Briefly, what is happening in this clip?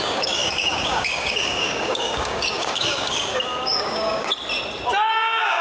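Badminton doubles rallies in an echoing sports hall: sharp racket strikes on the shuttlecock and a few shoes squeaking on the court floor, over spectators' talking and calls.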